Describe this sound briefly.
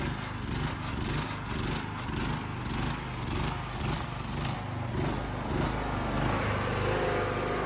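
A 20 hp Kohler Command lawnmower engine running on a go-kart.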